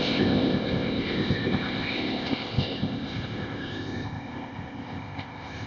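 GO Transit bilevel passenger coaches rolling past on the rails, steady wheel-on-rail noise with a thin, steady high ring, fading away as the last car passes and the train moves off.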